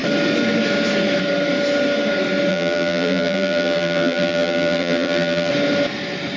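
A steady pitched tone with a background rush, held level for about six seconds and then cut off sharply.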